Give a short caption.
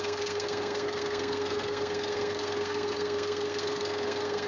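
35 mm film projector: a few sharp clicks as it is handled.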